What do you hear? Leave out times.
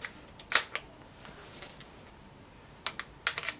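Irregular sharp metallic clicks and clacks from the Umarex Legends Cowboy CO2 lever-action rifle's action being handled. The clicks come singly and in small clusters.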